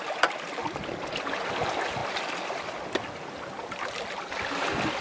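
Sea water rushing past the stern of a sailing yacht under way, a steady hiss, with a few sharp clicks as a spanner works on the wind-steering gear's fittings.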